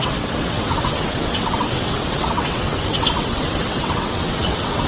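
Tropical forest insects droning steadily at a high pitch. Underneath, a soft short chirp repeats about every three-quarters of a second, with a few faint higher ticks.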